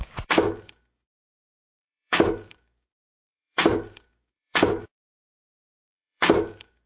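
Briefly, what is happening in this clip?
Knife chopping through modelling clay onto a plastic cutting board.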